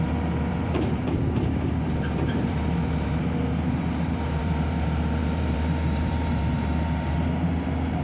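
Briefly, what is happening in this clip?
The Kubota V3800 four-cylinder turbo diesel in a Takeuchi TL250 tracked skid steer, running steadily.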